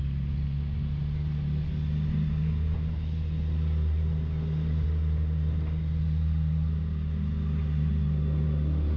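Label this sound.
motorcycle engine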